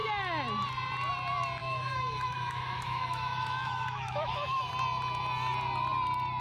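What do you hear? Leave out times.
A group of young schoolchildren cheering and shouting together, many voices overlapping in squeals and whoops, with a high held shout running through most of it.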